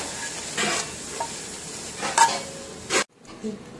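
A steel spoon scraping and stirring in a bowl as fried potato pieces are folded into frothy beaten egg: a few soft, wet scrapes and clinks spread across a few seconds.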